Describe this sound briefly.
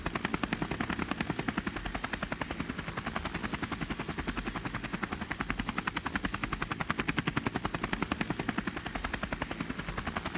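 Small multirotor drone's propellers and motors buzzing steadily, a dense fast chopping with a thin constant high whine over it, swelling a little and easing again now and then.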